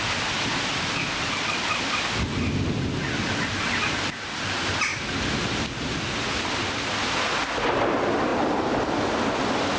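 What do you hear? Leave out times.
Steady heavy rain falling on tree leaves, with low rumbling swells a few times.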